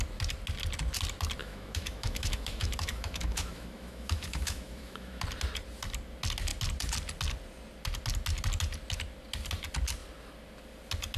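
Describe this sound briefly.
Typing on a computer keyboard.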